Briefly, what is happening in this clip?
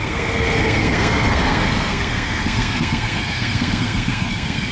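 EuroCity passenger train passing through the station without stopping.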